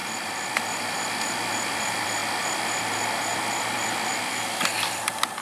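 Steady background hum and hiss, with a faint high pulsing tone over it. A soft click comes about half a second in and a few more near the end.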